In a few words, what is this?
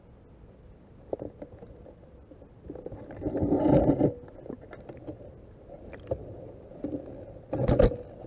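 crab trap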